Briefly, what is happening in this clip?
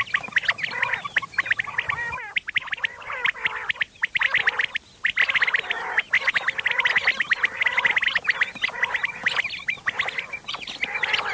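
Recorded common quail calls, of the kind played to lure quail: dense, rapid calling with no break.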